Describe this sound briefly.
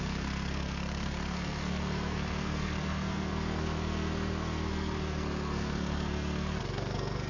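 Go-kart engine running hard, heard from on board the moving kart, its pitch rising and falling as it accelerates and lifts off, with wind and road noise underneath.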